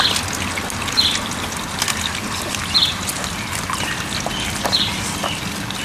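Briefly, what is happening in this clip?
Boston terrier snapping and lapping at the surface of a koi pond, making many small splashes and slurps of water.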